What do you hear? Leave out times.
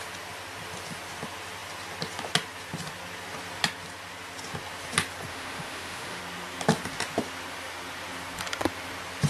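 Cats batting and pawing at a cardboard box through its hand holes.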